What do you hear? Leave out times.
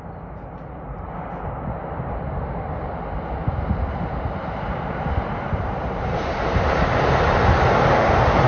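A green-striped JR commuter electric train running past close by on a curved viaduct.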